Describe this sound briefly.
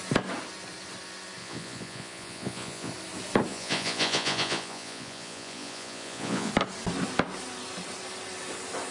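Timber, a metal square and marking tools handled on a wooden workbench.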